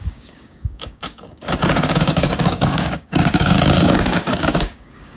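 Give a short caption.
Packing tape being torn and peeled off a cardboard box, with the cardboard scraping, in irregular bursts of rustling and ripping.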